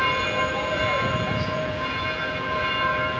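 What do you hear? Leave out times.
Church bells ringing: struck tones that hang and overlap.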